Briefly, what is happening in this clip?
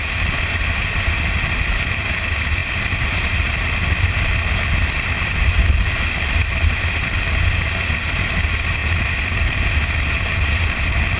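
Toyota Tacoma pickup driving along a sandy dirt trail: a steady, loud low rumble of engine, tyres and wind, picked up by a camera on the hood.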